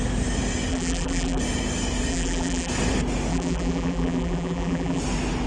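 Ship's engine-room machinery noise: a steady rumble and hiss with a constant low hum.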